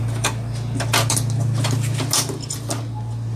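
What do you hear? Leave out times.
Scattered light clicks and taps of parts being handled on a disassembled LED TV backlight panel, a black metal frame rail and a marker being picked up and set down.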